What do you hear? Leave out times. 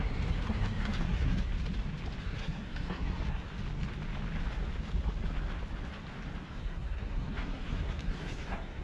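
Steady rumble of wind on the microphone mixed with bicycle tyres rolling and crackling over a trail.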